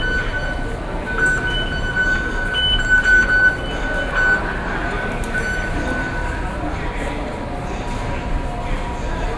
walking in the Station, Binaural recordings, Zoom H4n + Soundman OKM II
Zhongshan District, Taipei City, Taiwan, 6 February